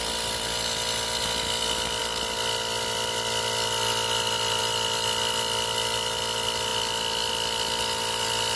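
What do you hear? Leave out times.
TOTAL TACLI2001 20V cordless tyre inflator, a single-piston compressor, running steadily while pumping up a punctured car tyre. It is a constant mechanical drone with a steady whine that grows slightly louder as it goes.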